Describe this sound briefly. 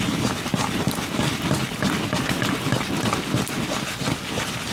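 Wooden stirring stick knocking and scraping against a black iron wok.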